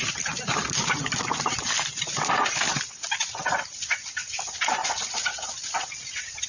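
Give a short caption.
Irregular animal calls.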